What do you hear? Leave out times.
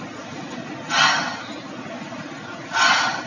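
A woman's breathing during lunges.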